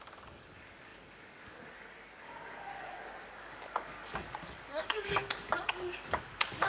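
Table tennis rally: the plastic ball clicking sharply off the rackets and the table in quick, irregular succession. The rally starts about halfway through and lasts about three seconds, after a quiet stretch of hall noise.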